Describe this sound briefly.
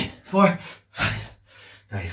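A man panting and gasping hard from exertion during burpees.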